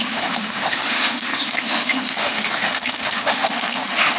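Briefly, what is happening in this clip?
A ridden horse's hooves on a sand arena surface, irregular soft hoofbeats as the horse walks and turns.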